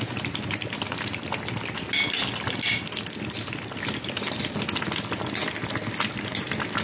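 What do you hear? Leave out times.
Thick owo soup simmering in a pot, bubbling and popping steadily. A few sharper clicks stand out.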